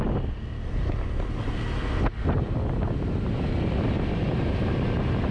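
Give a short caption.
Motor scooter engine running steadily on the move, with wind buffeting the microphone.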